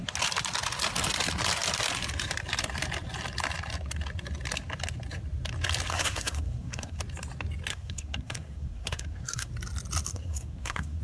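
Crinkling of a foil snack bag in a toddler's hand: irregular crackles and crunches over a low steady hum inside a car.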